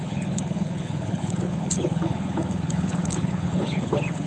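Small freshly caught fish flapping on bare soil and against a net, making light scattered pattering ticks, over a steady low mechanical hum.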